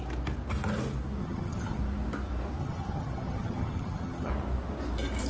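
Mouth-full chewing, then a large plastic milk jug knocked and handled as it is lifted, with a sharp knock about half a second in, followed by drinking straight from the jug. A steady low hum runs underneath.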